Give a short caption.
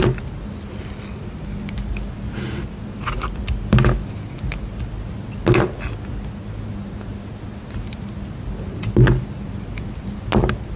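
Snap-off utility knife blade cutting into a bar of soap, giving sharp crisp cracks as pieces of the outer layer break away: five loud ones, with lighter ticks and scrapes between.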